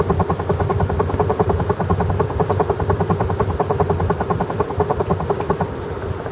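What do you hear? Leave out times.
Laptop's old ATA hard drive seeking hard while Windows loads a program.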